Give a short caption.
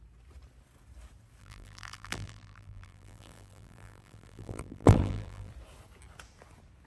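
A series of sharp thunks and clicks from a Lamborghini Urus SUV's doors and latches being handled, seven or so spread out with pauses between.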